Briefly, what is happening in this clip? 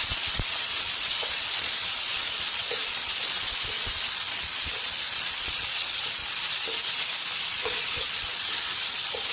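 Cubed pork sizzling as it fries in hot oil in a pan, stirred with a spatula.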